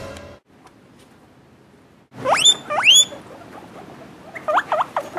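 Guinea pig wheeking: two high squeals sweeping sharply upward about two and a half and three seconds in, then a quick run of four or five short, lower squeaks near the end. A short burst of noise dies away in the first half second.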